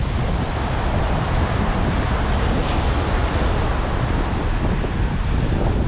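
Wind buffeting the microphone with a heavy rumble, over the steady wash of surf breaking on a sandy beach.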